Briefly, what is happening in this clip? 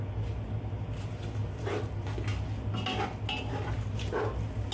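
A spatula knocks and scrapes against a nonstick pot as sliced onions are stirred in hot oil.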